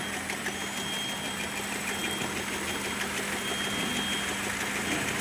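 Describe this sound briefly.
Automatic double-side labeling machine running: conveyor and motors give a steady hum with thin high whines.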